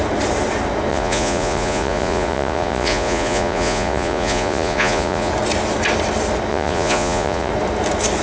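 Paper pages of a handmade junk journal being turned and pressed flat by hand: soft rustling with a few short crisp flicks of paper, over a steady low hum.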